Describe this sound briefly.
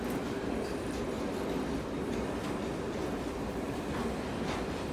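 Freight train of container wagons hauled by a diesel locomotive rolling past close by: a steady rumble of wheels on the rails with repeated clicks as the wheels cross rail joints.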